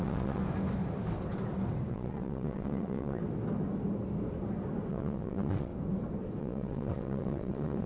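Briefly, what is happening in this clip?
1896 Market Street Railway streetcar No. 578 running along the rails: a steady rumble of wheels and truck under the hum of its two GE 1000 electric traction motors.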